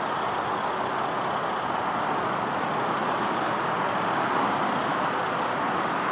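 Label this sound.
traffic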